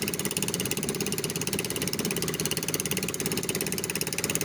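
The engine of a small outrigger fishing boat running steadily at an even speed, with a fast, regular firing beat.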